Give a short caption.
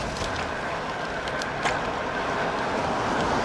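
Road bike rolling along a tarmac path, steady tyre and wind noise on the handlebar-mounted camera, with a few light clicks.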